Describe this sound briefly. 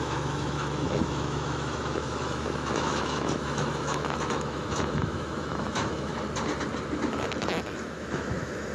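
Tractor engine running steadily while it pulls a Grimme SE 260 potato harvester.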